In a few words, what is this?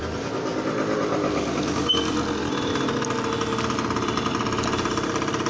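cat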